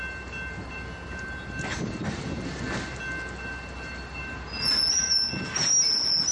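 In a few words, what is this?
freight train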